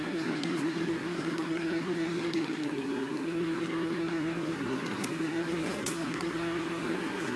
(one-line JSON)
{"title": "Lungotevere di Pietra Papa, 61", "date": "2011-03-07 10:14:00", "description": "river and traffic", "latitude": "41.86", "longitude": "12.47", "altitude": "12", "timezone": "Europe/Rome"}